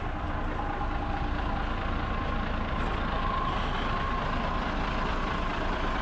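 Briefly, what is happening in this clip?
Heavy vintage truck engine running close by, a steady loud low rumble with a whine over it for much of the time.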